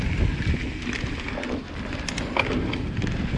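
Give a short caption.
Wind buffeting the microphone over the rattle and knocks of a mountain bike riding a rough trail.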